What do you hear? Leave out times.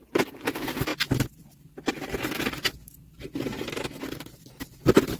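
Plastic handling noise from a car's instrument-cluster surround: irregular scraping, rustling and sharp clicks and knocks as the Perspex lens is seated and its small screws are driven back in with a hand screwdriver.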